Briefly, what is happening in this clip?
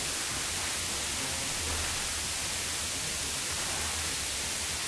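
Steady hiss and low hum of a low-quality recording.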